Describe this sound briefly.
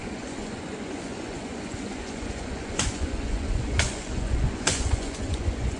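Machete chopping into a tree trunk.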